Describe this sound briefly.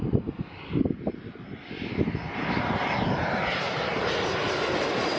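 BAE Systems Hawk T2 jet trainer's Rolls-Royce Adour turbofan passing low overhead.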